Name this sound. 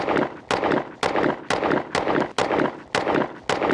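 pistol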